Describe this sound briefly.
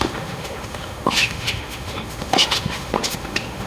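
Tennis balls struck by rackets in a doubles rally on a hard court.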